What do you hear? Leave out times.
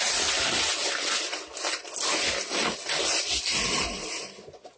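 Clear plastic packaging wrap crinkling and tearing in irregular bursts as a package is unwrapped by hand.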